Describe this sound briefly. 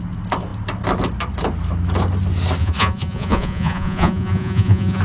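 Keys jangling and clinking at a pickup truck as its door is unlocked and opened.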